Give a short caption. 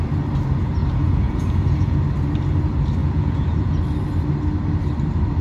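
Freight train of open-top steel wagons rolling past: a steady low rumble of wheels on the rails.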